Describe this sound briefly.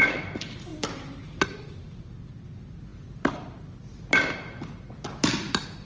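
A baseball bat hitting ground balls.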